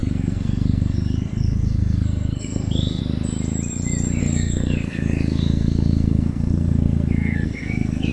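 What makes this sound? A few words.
birds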